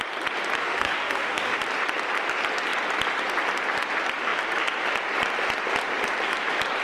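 An audience of school students applauding: a large crowd clapping steadily throughout.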